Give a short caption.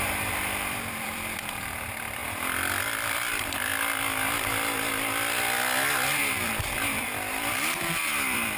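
Suzuki DR-Z400's single-cylinder four-stroke engine revving up and down over and over as the throttle is opened and shut through turns and jumps, under a rushing noise, with a few sharp knocks.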